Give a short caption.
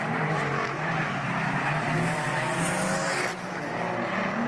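Drift cars sliding sideways with tyres screeching, their engines revving up and down in overlapping rising and falling notes as they are held at high revs through the corners.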